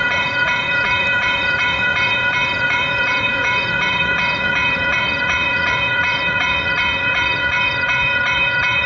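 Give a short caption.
Railroad grade-crossing warning bells ringing in rapid, even strokes at a steady level, signalling an approaching train.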